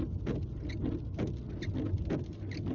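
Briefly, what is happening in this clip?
Inside a moving car's cabin, rain pattering on the roof and windshield in many short, irregular taps over a steady low hum of engine and tyres on a wet road.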